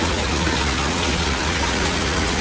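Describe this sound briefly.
Steady fish-room background of aquarium pumps and running water: an even hiss of moving water over a constant low hum.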